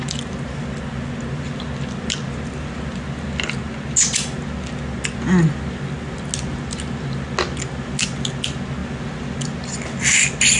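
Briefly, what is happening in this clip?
Crab leg shells being cracked and picked apart by hand: scattered sharp clicks and crackles.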